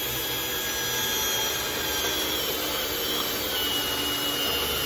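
Handheld power drill spinning up with a rising whine, then running steadily as it drills a hole through the race car's rear spoiler, stopping near the end.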